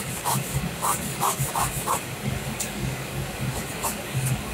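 Pen scratching on paper in short, faint drawing strokes, several in quick succession over the first two seconds and a few more spaced out later.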